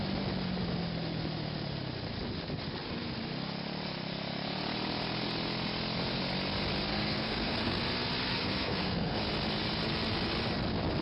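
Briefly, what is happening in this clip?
Small air-cooled engine of a homemade buggy running under way, its pitch rising and falling with the throttle, with a raspy, buzzing note.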